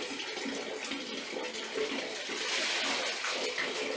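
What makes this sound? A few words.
water splashing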